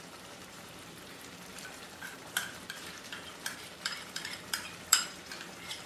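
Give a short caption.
Thick spinach-and-paneer gravy simmering in a pan with a steady low sizzle.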